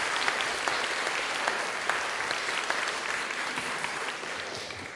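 An audience clapping steadily, dying away near the end.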